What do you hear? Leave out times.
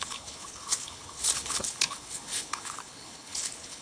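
Whippet puppies nosing among dry fallen leaves on grass: irregular crunching and crackling of the leaves.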